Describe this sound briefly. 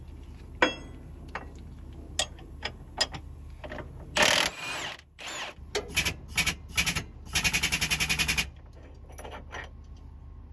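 Air-over-hydraulic pump running with a fast, even pulsing, driving the hydraulic cylinder that presses a new cab bushing into its bracket.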